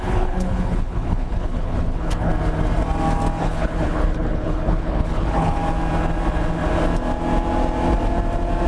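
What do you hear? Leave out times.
Mazda Miata race car's four-cylinder engine heard from inside the cabin, held at high revs under power.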